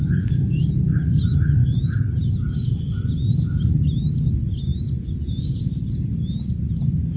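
Birds calling outdoors: a run of about seven soft, evenly spaced notes in the first half, over repeated short high chirps and a steady low rumble.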